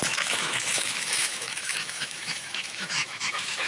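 A dog panting, with one sharp knock just after the start.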